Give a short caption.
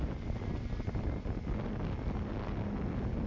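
Small camera drone's propellers buzzing steadily in flight, a continuous hum that wavers slightly in pitch, mixed with rushing wind on the microphone.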